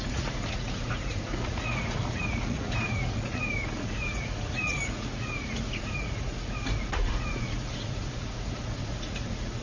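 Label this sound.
bird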